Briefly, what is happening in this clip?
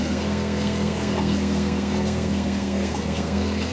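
Electric dog hair clippers buzzing steadily while trimming a dog's coat.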